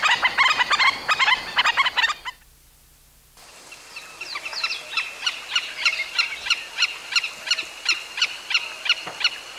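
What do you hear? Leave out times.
Shorebirds calling.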